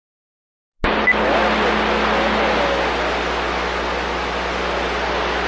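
CB radio receiver static: an even band-noise hiss from the radio that switches on abruptly about half a second in, with a brief tone blip just after.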